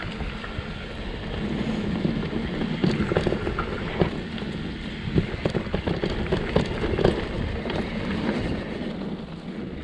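Mountain bike descending a dirt downhill track: steady tyre and trail rumble with wind on the microphone, broken by many sharp clacks and rattles from the bike over bumps. It goes quieter for about a second near the end.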